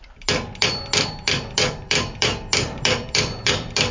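A hammer striking a steel socket extension in a steady run of sharp metallic clangs, about three a second. It is driving the new plastic drive coupler half down onto the washer's transmission shaft.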